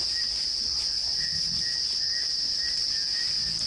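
Steady, high-pitched chorus of crickets, with faint short chirps repeating about three times a second from about one and a half seconds in.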